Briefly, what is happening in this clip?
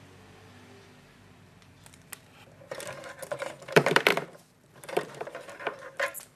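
The cables and plastic connectors of a Cougar CMD 500W semi-modular power supply rattling, clicking and rustling as they are handled and sorted. The noise comes in irregular spells, with a few sharp single clicks.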